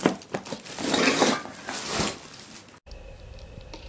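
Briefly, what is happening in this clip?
Plastic carrier bag full of Christmas baubles rustling and crinkling as it is handled.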